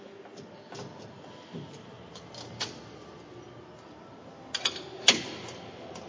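Metal clicks and clinks of a drive shaft's universal-joint yoke being worked onto a splined shaft: a few light clicks, then a quick cluster of sharper clicks about four and a half seconds in, the last one the loudest.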